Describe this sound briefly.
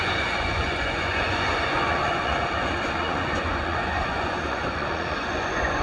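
Freight train of covered bogie coal hopper wagons rolling past: a steady rumble and rail noise.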